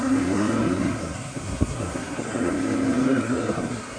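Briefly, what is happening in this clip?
Motorboat underway: steady engine and water noise.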